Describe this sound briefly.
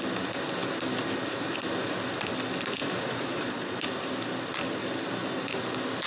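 Metal pry tool clicking and scraping in the seam between an iPod Classic's front and rear case as it is worked along to pop the case clips on a stubborn case. About a dozen small sharp clicks come at irregular intervals over a faint steady room hum.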